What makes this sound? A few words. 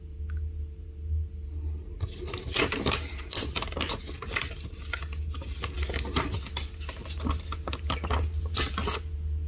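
sticker sheet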